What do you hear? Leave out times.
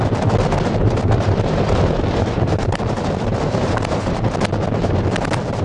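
Jet engines of a twin-engine widebody airliner at takeoff thrust as it climbs out, a steady rumbling roar full of rapid irregular crackling.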